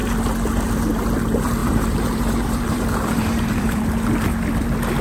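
Jet ski engine running at a steady pitch while towing an inflatable tube, with rushing water and wind noise.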